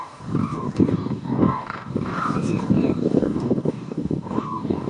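Large flock of hooded cranes calling, many short overlapping calls running together into a continuous chorus.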